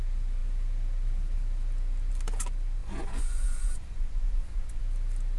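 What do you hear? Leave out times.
Close handling noise, scraping and rustling, from someone working with his hands near his clip-on microphone.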